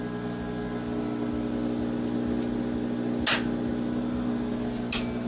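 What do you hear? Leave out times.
A tower UPS's inverter transformer is running on battery under a heavy load, which the owner estimates at 1500 to 1800 watts.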